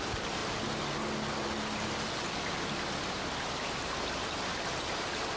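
Water running and trickling steadily over the tiers of a three-tier garden fountain.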